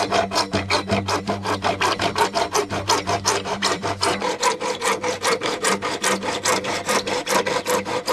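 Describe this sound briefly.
Hacksaw cutting through a large PVC pipe in rapid, even strokes.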